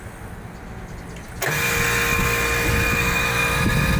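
Rooftop air-conditioning condensing unit machinery, quiet at first, then coming in suddenly about one and a half seconds in and running steadily with a whine.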